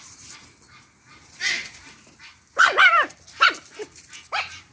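Four-week-old Pomeranian puppy giving a quick run of four or five high-pitched yips while playing, starting a little past halfway, the first the loudest; a short noisy scuffle comes just before.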